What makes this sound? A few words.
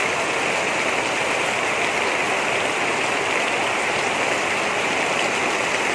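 rain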